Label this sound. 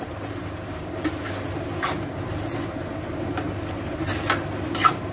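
stirring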